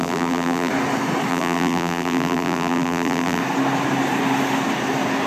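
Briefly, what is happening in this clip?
Steady drone of a watercraft engine, with a constant unchanging hum.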